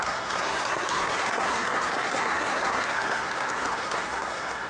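People applauding, a round of clapping that starts suddenly and slowly dies away.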